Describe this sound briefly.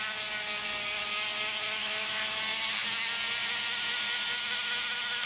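Die grinder spinning a cartridge sanding roll inside the aluminium exhaust port of an LS cylinder head, erasing earlier grinding scratches. It runs steadily with a high whine, its pitch wandering slightly up and down throughout.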